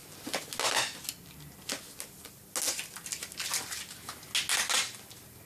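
Sticky tape being peeled off protective paper wrapping, with sharp crackles and paper rustling in several short bursts. The loudest bursts come about half a second in and again near the end.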